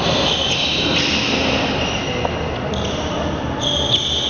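Sports shoes squeaking on a wooden hall floor in short, overlapping high squeaks, with a few sharp knocks of play from other badminton courts, the strongest about four seconds in.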